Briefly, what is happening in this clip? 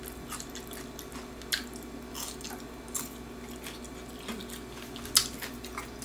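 Close-miked eating of Flamin Hot Cheetos nachos by hand: chewing with scattered wet mouth clicks and smacks, over a steady low hum.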